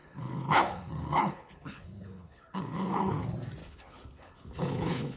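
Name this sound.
dog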